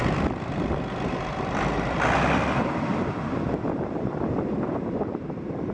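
Allis-Chalmers 2900 diesel engine of a 1978 Allis-Chalmers 7000 tractor running steadily, with wind noise on the microphone.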